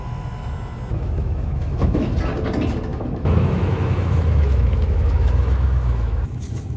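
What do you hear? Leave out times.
Ford Super Duty dually pickup's engine running with a steady low rumble as it tows a loaded gooseneck trailer, heard in several short segments that change abruptly.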